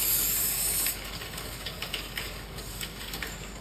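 Aerosol can of rodent repellent spray hissing steadily, cutting off about half a second in. Scattered light clicks and ticks follow.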